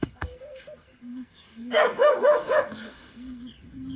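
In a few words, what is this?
animal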